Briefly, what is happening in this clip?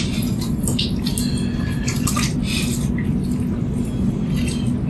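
Soup being stirred in a large stainless steel stockpot.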